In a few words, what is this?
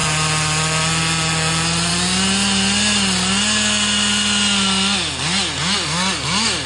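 chainsaw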